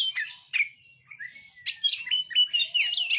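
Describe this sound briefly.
Oriental magpie-robin singing: a loud, varied run of quick whistled and sharp notes in short rapid phrases, broken by brief pauses.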